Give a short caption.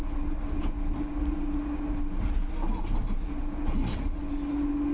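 Solaris Urbino 18 IV electric articulated bus under way, heard from inside the cabin.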